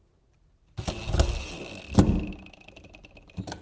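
DeWalt cordless drill/driver starting about a second in and running for roughly two seconds with a steady high whine, driving the screw that fastens a plastic pipe hanger to a steel Unistrut channel; a sharp knock comes partway through, and the run ends in rapid clicking and a final click.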